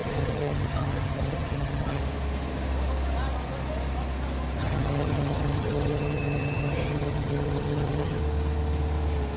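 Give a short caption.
Mini crawler excavator's diesel engine running steadily under load while its hydraulics work the boom and blade to lower it off a dump truck bed.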